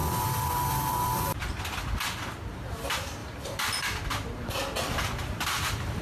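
Steady background noise with a faint whine that cuts off about one and a half seconds in, followed by several short, light clicks and clacks as a motorcycle engine's cylinder and cam sprocket are handled.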